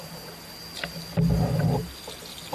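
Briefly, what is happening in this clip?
Wooden paddle strokes in river water from a small boat.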